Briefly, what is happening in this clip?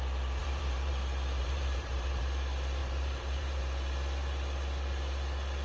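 Massey Ferguson 50E backhoe's Perkins diesel engine running.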